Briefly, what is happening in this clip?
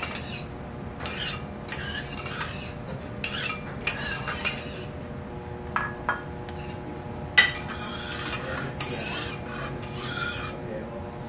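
Metal spatulas scraping, rubbing and clinking on a teppanyaki griddle in irregular strokes, over a steady low hum.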